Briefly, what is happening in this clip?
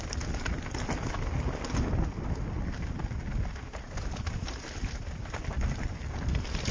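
Mountain bike riding down a rocky, loose-stone track: tyres rumbling and crunching over stones and the bike rattling throughout.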